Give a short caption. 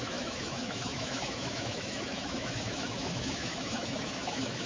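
Mountain valley stream flowing steadily, a calm, continuous rush of water.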